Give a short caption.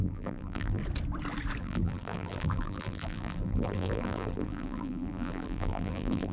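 On-deck sound of a small fishing boat at sea.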